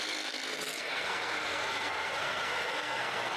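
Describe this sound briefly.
Abrasive chop saw running at a steady high whine and grinding through metal stock as the wheel is lowered, throwing sparks.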